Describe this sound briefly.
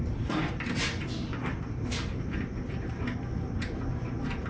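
Irregular metal clinks and knocks of bolts and hand tools being handled.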